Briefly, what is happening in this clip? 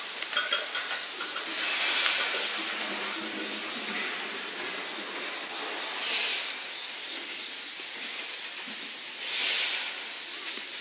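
Insects droning steadily in roadside summer vegetation, a high continuous tone with a few swells.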